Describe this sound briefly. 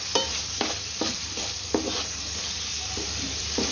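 Onion, capsicum and green chilli sizzling in hot oil and sauce in a pan, a steady hiss throughout.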